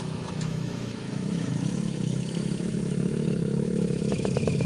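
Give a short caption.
Small underbone motorcycle engine running as the bike, laden with logs, rides up and nears, growing steadily louder.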